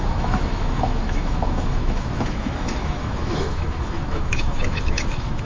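Steady low rumble of outdoor background noise while a mouthful of taco salad is chewed. A run of light clicks and taps comes near the end as a fork works on the plate.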